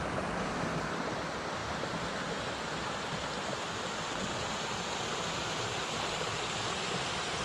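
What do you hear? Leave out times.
Small woodland stream running over rocky riffles: a steady, even rush of water.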